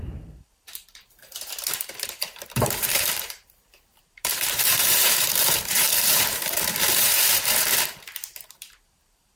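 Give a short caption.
Crackling, crinkling handling noise in two stretches.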